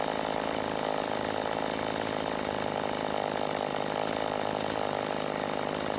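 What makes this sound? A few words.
chainsaw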